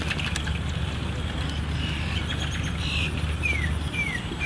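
A bird calling near the end: three short chirps, each sliding down in pitch, about half a second apart, over a steady low hum that stops about three and a half seconds in.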